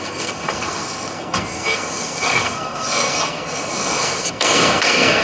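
Timber being handled against wooden roof trusses, with rubbing and light knocking, then two sharp wooden knocks close together about four and a half seconds in.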